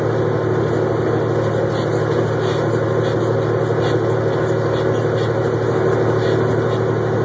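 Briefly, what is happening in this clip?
Diesel semi-truck engine and road noise at highway speed, heard inside the cab: a steady, unchanging drone.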